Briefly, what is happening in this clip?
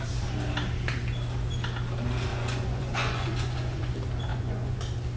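Hushed hall ambience while an audience and a children's choir wait: a steady low hum under scattered small knocks, clicks and rustles.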